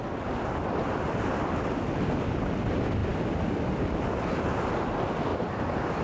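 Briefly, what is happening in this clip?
Steady rush of airflow buffeting the microphone of a camcorder taped to a hang glider's control bar, driven by the glider's airspeed in flight.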